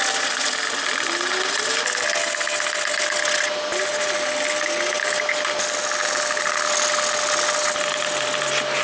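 120-grit sandpaper on a sanding block scraping in quick back-and-forth strokes over a plastic taillight lens, dry sanding off the old clear coat. A steady hum runs underneath from about two seconds in.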